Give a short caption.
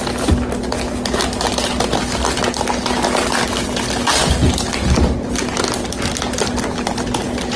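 Cardboard and plastic cookie-dough packaging being picked at, torn and crinkled open by hand: a steady run of small crackles and ticks.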